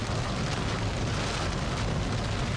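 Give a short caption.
Rain and wind from a severe thunderstorm beating on a vehicle: a loud, steady rushing hiss over a deep rumble, with a couple of sharp taps.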